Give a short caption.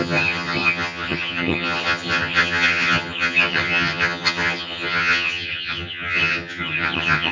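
A large brood of ducklings, laying-breed and Muscovy, peeping continuously: dozens of short, high chirps overlapping.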